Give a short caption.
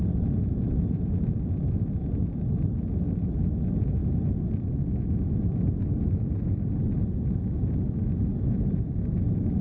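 Airbus A330-200 cabin noise during the climb after takeoff: a steady, low rumble of the jet engines and rushing air.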